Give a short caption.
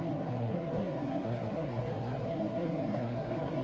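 Steady machine hum with several even tones, unchanging throughout, from a running Tektronix 4054A computer and its cooling fan.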